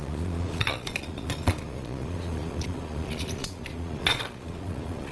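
Kitchen knife clinking and scraping against a plate and a glass bowl in a few scattered knocks, over a steady low hum.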